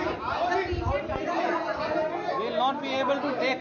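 Chatter of several voices talking over one another, quieter and off-microphone.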